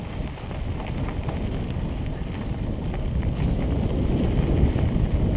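Wind rushing over a helmet camera's microphone on a moving mountain bike, with mountain bike tyres rolling on a dirt trail and a few light clicks and rattles. It grows gradually louder toward the end.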